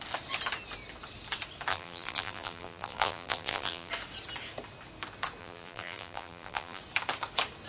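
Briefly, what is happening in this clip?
Yellow-tailed black cockatoos feeding in a tree, their beaks cracking and snapping at twigs and seed pods.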